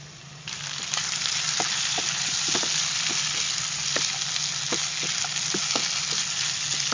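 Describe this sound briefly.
Chicken pieces coated in spice masala sizzling in a nonstick pan as a spatula stirs and turns them, with light knocks of the spatula against the pan.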